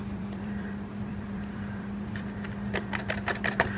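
A steady low hum, then in the last second and a half a run of light clicks and ticks from a small plastic jar of embossing powder and cardstock being handled on a craft table.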